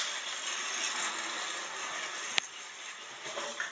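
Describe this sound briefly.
Mousetrap car set off on a hardwood floor.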